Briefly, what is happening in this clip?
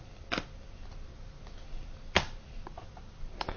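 Upper Deck hockey cards being flipped through by hand: scattered soft clicks and snaps of card edges.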